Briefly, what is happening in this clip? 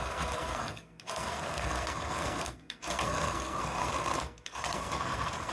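A small TT gear motor whirs as it drives a 3D-printed toy bulldozer's plastic tracks.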